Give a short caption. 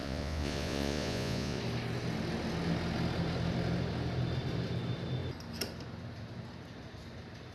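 Motor vehicle engines running steadily.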